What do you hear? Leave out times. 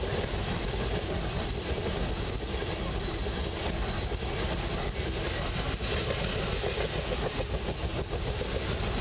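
Coal hopper cars of a freight train rolling past: a loud, steady rumble and clatter of steel wheels on the rail.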